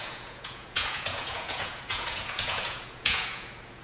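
Computer keyboard being typed on: a run of irregular, sharp key taps.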